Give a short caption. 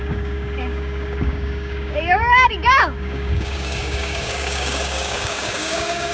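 Wind rushing over a phone microphone outdoors.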